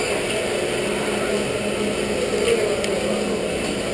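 Steady rumble with a low hum from the all-terrain robot vehicle moving along a hard walkway floor.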